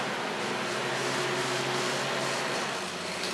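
A vehicle engine idling steadily, out of sight, under a continuous hiss. Its low hum weakens a little about two and a half seconds in.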